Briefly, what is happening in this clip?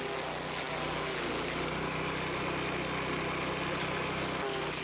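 Engine of a Power King stump grinder running steadily under load.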